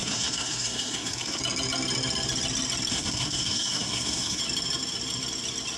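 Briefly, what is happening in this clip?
Solo cello improvising through live computer effects processing, making a dense, noisy, grinding electroacoustic texture rather than clear notes.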